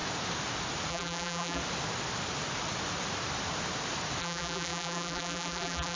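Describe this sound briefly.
Gentle waterfall on a stream: a steady, even rush of falling water.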